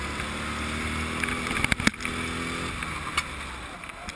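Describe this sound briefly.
Go-kart engine heard from on board, revving up in repeated rising climbs and falling off between them as the kart goes round the track. Frequent short knocks and rattles run through it.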